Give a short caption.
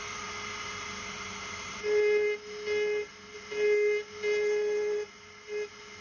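A few handling knocks.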